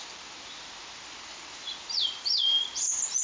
Butterfield Green, Allen Rd, Stoke Newington, London, UK - Blackbirds
Blackbirds dawn chorus before sunrise. Kit used: a pair of DPA4060's in a Rycote + MixPre6.
19 November 2018, ~05:00